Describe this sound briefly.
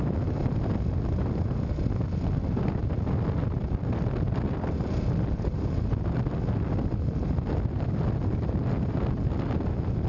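Loud, steady wind rumble on the microphone of a handlebar-mounted camera on a moving Yamaha FZ-07 motorcycle, with the bike's parallel-twin engine running beneath it.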